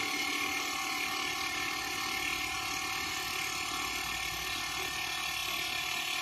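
CNC wood lathe running while it turns a wooden spindle: the motors give a steady whine of several fixed tones over an even hiss of the cutter taking wood off the spinning blank.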